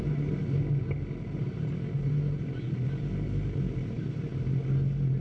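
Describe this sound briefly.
Steady low rumble of wind on the microphone and the sea churning between two ships running close alongside at speed during underway refuelling.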